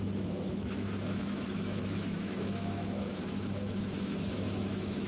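Palm-fruit batter fritters frying in hot oil in an aluminium kadai: a faint, steady sizzle and bubbling as the batter balls are dropped in, over a low steady hum.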